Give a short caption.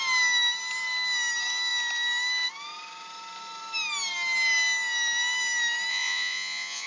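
Bench-mounted circular saw running with a high whine as small hardwood strips are ripped through it. The pitch shifts up and down several times as the blade is loaded and freed.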